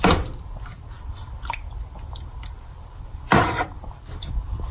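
Wooden spoon stirring and turning chicken breasts in a thick marinade in an enamel roasting pan, with faint wet squishing and small ticks. Two sharp knocks stand out, one just after the start and one about three and a half seconds in.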